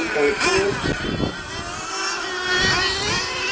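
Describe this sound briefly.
Several 1/8-scale nitro RC GT cars lapping together, their small two-stroke glow engines whining up and down in pitch as they accelerate and brake, the notes overlapping.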